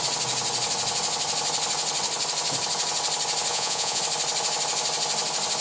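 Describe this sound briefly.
Weeden 902 electrically heated toy steam engine running steadily at speed, with a rapid, even clatter from its cylinder and flywheel.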